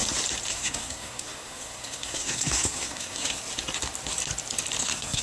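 Puppy chewing and tearing at a cardboard box: faint, scattered crackles and small ticks.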